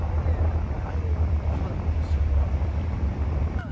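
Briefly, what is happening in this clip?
Wind buffeting the phone's microphone on the deck of a moving river ferry.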